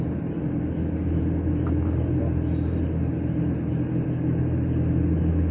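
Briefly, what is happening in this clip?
Steady low machine hum, with faint, evenly pulsing insect chirring high up and a few sharp clicks.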